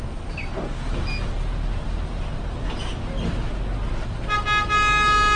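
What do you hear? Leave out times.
City bus engine running with a steady low rumble.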